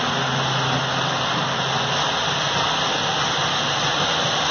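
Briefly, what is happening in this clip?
Several HO scale model trains running on the layout: a steady whir and rolling hiss of small motors and metal wheels on the track, with a faint low hum.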